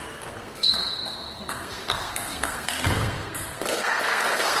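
Table tennis rally: the plastic ball clicking off bats and table about twice a second, some hits with a short high ringing ping, the loudest about a second in. Near the end comes about a second of rushing noise, which then cuts off suddenly.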